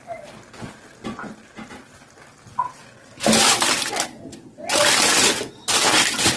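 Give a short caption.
Aluminium foil crinkling in irregular bursts as it is pressed and tucked around the rim of a lidded pot.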